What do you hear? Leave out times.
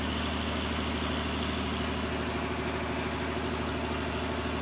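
Rolls-Royce generator set's engine running steadily, still warming up after a cold start in near-freezing weather.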